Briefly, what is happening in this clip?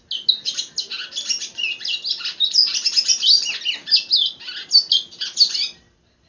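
Caged songbird, a 'congo', singing long, rapid twittering phrases in three long bouts.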